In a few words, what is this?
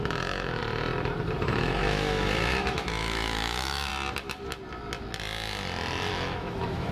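motor rickshaw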